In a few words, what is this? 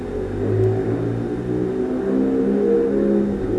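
vehicle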